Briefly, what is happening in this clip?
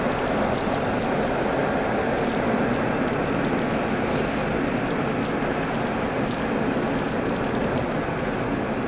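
Steady road and engine noise of a moving car, heard from inside the cabin.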